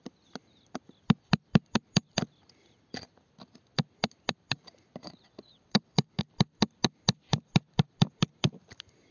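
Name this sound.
tool on rock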